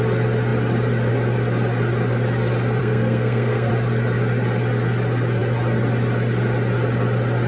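Steady low hum with an even hiss from a background noise source left running in a small room, unchanging throughout.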